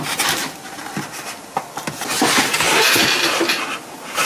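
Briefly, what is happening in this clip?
Hands handling a foam flying-wing airframe and its small motor-mount parts on a wooden workbench: irregular clicks, taps and rubbing, a few louder knocks among them.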